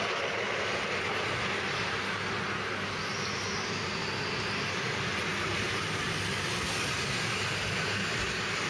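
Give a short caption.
Electric 1:10 RC car motors whining up and down in a reverberant sports hall.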